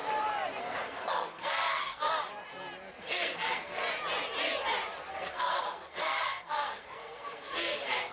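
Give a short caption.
Football crowd and players shouting and yelling in short, loud bursts.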